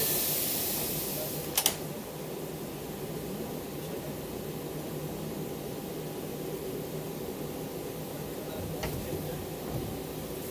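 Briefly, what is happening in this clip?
Inside an R142 subway car: a steady hiss while the doors stand open.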